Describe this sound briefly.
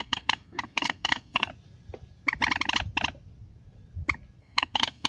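Bird-lure recording of common moorhen and snipe calls mixed together: quick runs of short, sharp calls, bunched into clusters with brief pauses between, repeating throughout.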